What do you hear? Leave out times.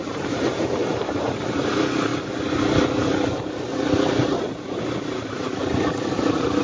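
Small dirt bike's engine running under way on a rough dirt trail, its note rising and falling with the throttle.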